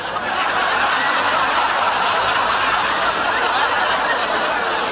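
Audience laughter from many people, swelling in the first half second and then holding steady.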